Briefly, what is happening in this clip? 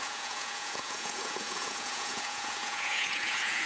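HO scale model train rolling along its track: a steady mechanical whirr of small motor and gears with rapid clicking of wheels over the rail joints.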